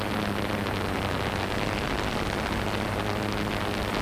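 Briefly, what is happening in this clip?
3DR Solo quadcopter's electric motors and propellers running steadily in flight, heard up close from the camera it carries.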